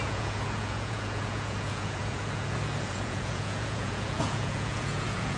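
A steady low mechanical hum with a rushing noise over it, and a short ringing metal clink right at the start, the ladle against the steel soup pot; a fainter clink comes about four and a half seconds in.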